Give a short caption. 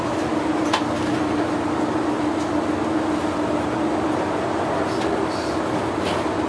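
Double-decker bus driving along, heard from inside: a steady engine and road drone with a constant hum, broken by a few short, sharp ticks.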